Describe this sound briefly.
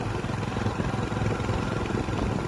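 Steady engine and road noise of a moving motor vehicle, heard from on board.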